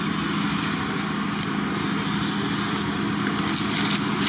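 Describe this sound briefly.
A steady low hum, like a running engine, held at an even level, with scattered faint clicks and crackles over it.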